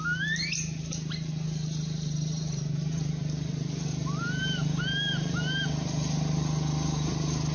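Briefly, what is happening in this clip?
Infant macaque crying: short, arched, whimpering calls, mostly in quick runs of three or four.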